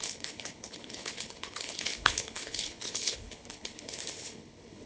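Foil Yu-Gi-Oh! booster-pack wrapper crinkling as it is pulled open by hand, a quick run of crackles that stops about four and a half seconds in.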